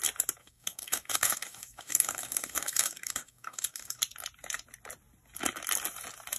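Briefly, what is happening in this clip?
Packaging crinkling and rustling on and off as it is handled, with irregular crackles and no steady rhythm.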